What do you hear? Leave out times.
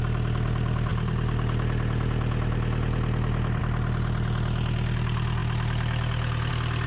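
Three-cylinder inboard marine diesel engine running steadily, heard up close through its opened compartment hatch.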